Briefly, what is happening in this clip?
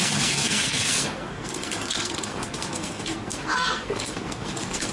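Kitchen mixer tap running into a stainless steel sink while hands wash something under it.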